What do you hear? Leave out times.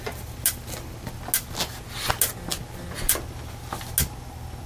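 Gas range's oven spark igniter clicking as the oven knob is turned on.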